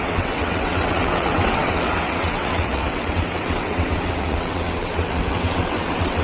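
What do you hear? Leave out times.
Ocean surf breaking on a sandy beach: a steady, unbroken wash of small waves rolling in and running up the sand.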